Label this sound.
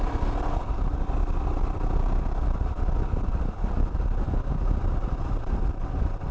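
motorcycle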